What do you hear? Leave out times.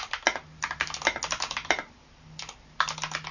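Fast typing on an NK65 Entry Edition mechanical keyboard with lubed TKC Banana Split linear switches and SA keycaps.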